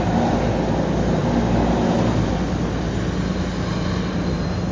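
Marine diesel engine of a cargo vessel running steadily, a low drone with a slight swell in the first couple of seconds.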